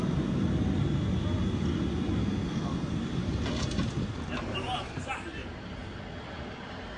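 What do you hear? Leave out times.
Airstrike explosions on apartment buildings.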